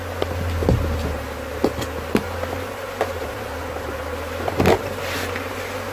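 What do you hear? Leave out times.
Honeybees buzzing in a steady low hum around a wooden hive box, with a handful of sharp taps scattered through.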